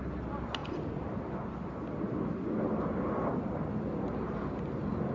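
Steady outdoor background noise in an almost empty ballpark: a low rumble with a faint steady hum, and one sharp faint click about a second in.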